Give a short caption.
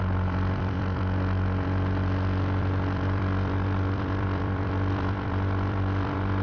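Vintage lightweight racing motorcycle engine heard from its own onboard camera, held at high revs down the straight.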